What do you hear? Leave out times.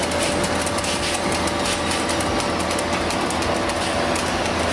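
Dynapac SD 135 C tracked asphalt paver working, its diesel engine running with a steady hum under metallic rattling and clicking from the machine.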